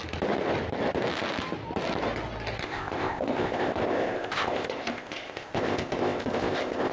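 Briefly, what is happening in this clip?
Aerial fireworks going off in rapid succession: sharp bangs and crackling, one after another, with no pause.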